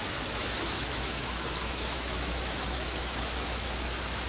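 Large indoor waterfall running: a steady rush of falling water with a low rumble underneath.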